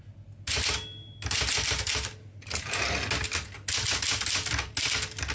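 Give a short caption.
1958 Adler Special manual typewriter being typed on at a steady pace.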